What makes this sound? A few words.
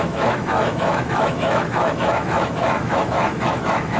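dog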